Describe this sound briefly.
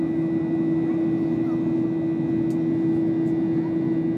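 Airliner jet engines heard from inside the cabin in flight: a loud, steady rush of noise with a constant low hum and a fainter high whine.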